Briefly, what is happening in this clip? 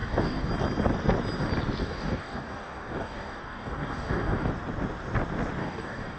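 Radio-controlled model airplane's motor and propeller whining as it flies overhead.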